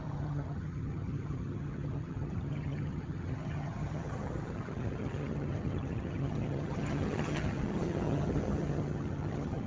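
Wind rushing over the microphone above small waves lapping in shallow water, with light splashing now and then from a South American sea lion rooting along the bottom, more of it in the second half.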